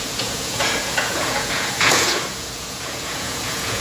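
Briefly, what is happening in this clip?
Pancit canton noodles stir-frying in a large wok: a steady sizzle under the scrape and clank of a spatula tossing them against the pan.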